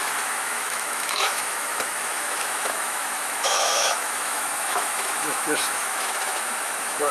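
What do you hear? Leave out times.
Steady high-pitched buzz of insects.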